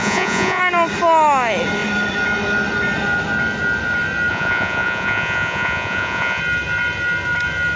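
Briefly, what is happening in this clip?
Grade-crossing warning bells ringing in a steady pulse while the tail end of an Amtrak passenger train clears the crossing.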